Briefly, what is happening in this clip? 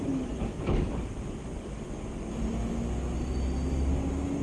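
A distant engine drone, its pitch slowly rising, over a low rumble of wind on the microphone.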